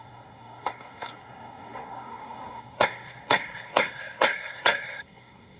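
A mallet strikes the metal frame tubing of a portable garage five times in about two seconds, knocking a roof tube into its joint. Each blow sets the tubing ringing with a clear metallic tone that dies away just after the last strike. Two faint knocks come about a second in.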